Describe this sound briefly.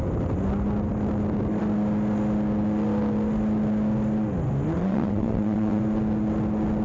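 Jet ski engine running at speed, holding a steady high note over the dense rush of wind and spray.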